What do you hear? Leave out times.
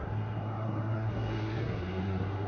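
A motor vehicle's engine running steadily as it drives along a road, its pitch shifting now and then with the throttle, over road and wind noise and the sound of passing traffic.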